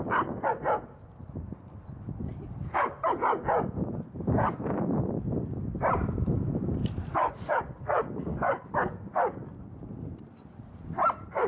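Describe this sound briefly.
A female German Shepherd barking in quick runs of sharp, high barks, three or four at a time with short pauses between. These are frustrated bids for attention and play from a dog the bigger dogs are leaving out.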